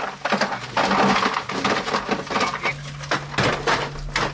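Irregular knocks and clicks of things being handled, the sharpest about three and a half seconds in, over a low steady hum that drops out for a while and comes back.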